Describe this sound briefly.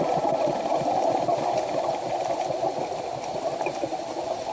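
Underwater bubbling and gurgling.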